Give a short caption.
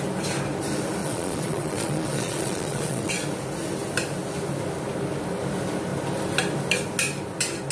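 Metal ladle stirring and scraping a beef and onion stir-fry in a stainless steel wok, with irregular clanks of the ladle against the pan, over a steady hum.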